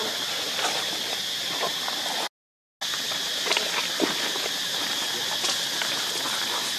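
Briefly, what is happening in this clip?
Outdoor forest ambience dominated by a steady high-pitched insect drone.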